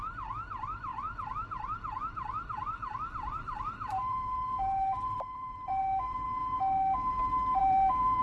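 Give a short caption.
A run of emergency vehicle siren sounds.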